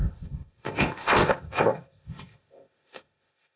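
Rear side door of a 1989 Mitsubishi Montero opened by its outside handle: a cluster of sharp clacks and knocks about a second in as the latch releases and the door swings open, then a few small ticks.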